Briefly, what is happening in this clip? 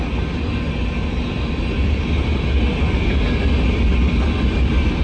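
Freight train of covered hopper grain cars rolling past: a steady rumble of steel wheels on the rails, with the clickety-clack of the wheels over the track.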